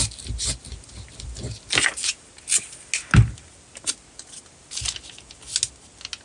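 Paper scraps rustling and being handled and pressed onto a collage on a tabletop, with scattered light taps and one sharper knock about three and a half seconds in.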